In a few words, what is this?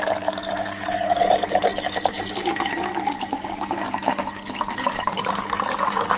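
pouring liquid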